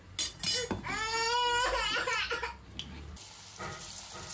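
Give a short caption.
Battered egg pieces deep-frying in hot oil in a steel kadai: a steady sizzle with fine crackling bubbles.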